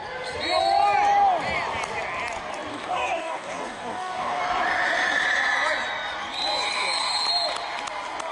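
Basketball game on a hardwood court: sneakers squeaking, the ball bouncing and voices shouting over crowd noise that swells around the middle as a shot goes up.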